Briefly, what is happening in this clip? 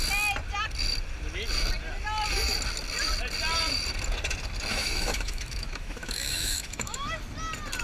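Sailboat deck gear being worked: sheet winch ratcheting and lines squeaking through blocks as a sheet is hauled, with short rising-and-falling squeaks scattered through and the jib flapping. Wind buffets the microphone throughout.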